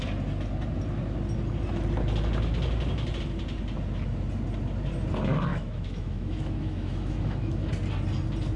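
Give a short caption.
Thaco Forland truck's diesel engine running steadily under load as the truck climbs a rocky track, with the steel cargo body and chains rattling and clattering over the stones.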